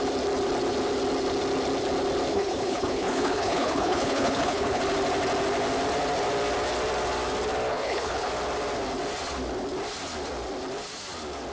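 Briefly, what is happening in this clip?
Racing engine held at high revs.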